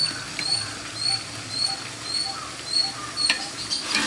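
A small animal chirping, short high calls repeated about three times a second. Near the end the chirps stop and a sizzle of frying in a pot of hot ghee and oil rises.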